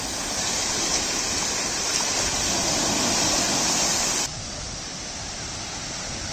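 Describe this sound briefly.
Sea surf washing in over the feet in shallow water, a steady rush of foaming water.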